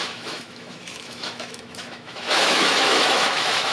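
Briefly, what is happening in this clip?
Crisp breading of fried chicken crackling as the piece is pulled apart.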